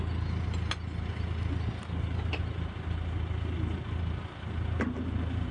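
Engine idling steadily in a low drone, with three short sharp clicks about a half, two and a half and four and a half seconds in.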